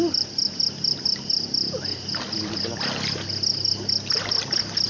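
Insects chirping in a fast, even pulse, about four chirps a second. Water sloshes and splashes around the middle and again near the end as a person wades neck-deep through a river.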